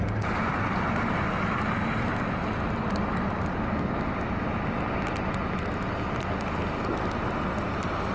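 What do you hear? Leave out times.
A steady low engine hum, like a vehicle running, with scattered sharp ticks.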